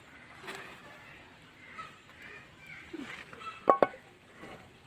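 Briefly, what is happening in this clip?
Several sharp knocks and clinks of a frying pan and wooden spatula as fried fish is lifted out and the pan is set aside.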